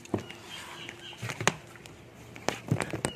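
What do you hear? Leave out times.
Irregular clicks and knocks of a phone being handled and moved.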